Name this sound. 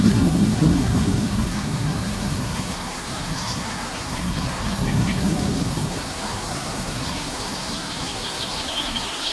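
wind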